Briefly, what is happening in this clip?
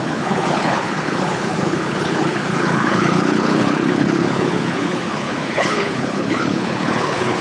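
Steady rushing outdoor background noise that swells and fades.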